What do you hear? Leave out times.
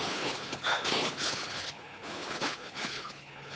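People walking through woods in the dark: irregular rustling and crunching footsteps with heavy breathing.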